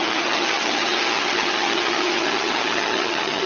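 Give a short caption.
Paris Metro trains in a tiled underground station. One accelerates away with a rising motor whine over the running noise of its wheels on the rails.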